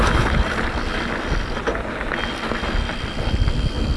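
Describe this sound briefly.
Wind buffeting the camera microphone, mixed with mountain bike tyres rolling over dirt and pavement at speed downhill.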